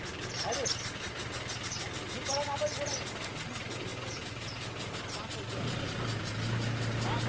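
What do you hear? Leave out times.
A vehicle engine idling with a steady low hum, among outdoor sound with many short high chirps.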